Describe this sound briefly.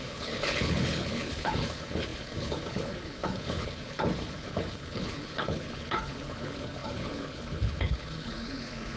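Food cooking in a pot with a faint, steady sizzle.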